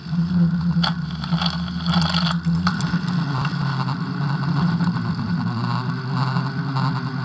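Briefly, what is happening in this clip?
Street traffic and engine noise heard from a bicycle riding on a sidewalk, with a heavy low rumble of wind on the microphone and scattered clicks and rattles.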